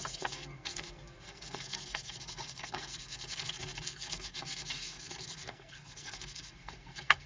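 Hand rubbing over the freshly painted wooden tabletop: a faint, quick back-and-forth scraping, followed by a couple of light knocks near the end as the table is turned.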